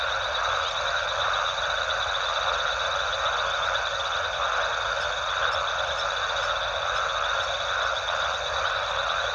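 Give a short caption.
Dense night chorus of frogs calling without a break, over a steady high trill.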